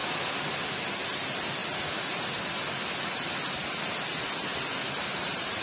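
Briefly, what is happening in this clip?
Steady rush of heavy rain mixed with a nearby waterfall.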